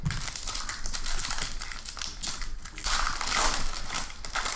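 Foil wrapper of a football trading card pack crinkling as it is handled and torn open, loudest about three seconds in.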